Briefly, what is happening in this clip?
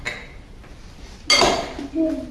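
Metal utensil clinking against a dish: a few faint knocks.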